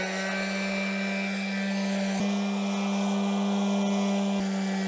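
Corded electric hand sander running steadily at full speed with an even hum, sanding a wooden deck-chair frame with 120-grit paper.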